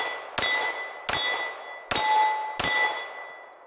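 Springfield Armory XD-M Elite 4.5 9mm pistol fired five times in quick succession, each shot followed by the ring of a steel plate target being hit. The last ring fades away about a second after the final shot.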